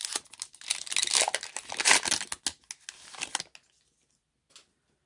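A trading card pack's wrapper crinkling and tearing as it is pulled off the stack of cards, in quick scratchy rustles that stop about three and a half seconds in.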